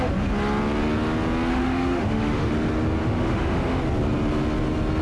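Loud motorcycle engine accelerating through the gears. The pitch climbs, drops sharply at each of three upshifts (about half a second, two, and four seconds in), then climbs again, over a steady rush of wind noise.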